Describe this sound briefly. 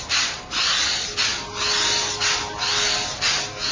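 Forceful rhythmic breaths through the nose during agnisar abdominal pumping.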